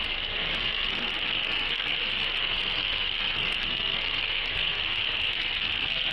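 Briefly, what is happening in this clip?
Industrial refrigerator and washing-machine shredder running with its feed conveyor: a loud, steady grinding din.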